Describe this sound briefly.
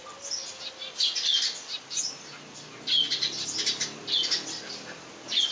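Eurasian tree sparrows chirping.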